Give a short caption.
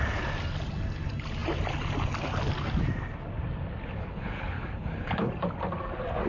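Motorboat under way.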